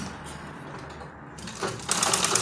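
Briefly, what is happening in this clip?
Treadle sewing machine stitching across the joined ends of an elastic band.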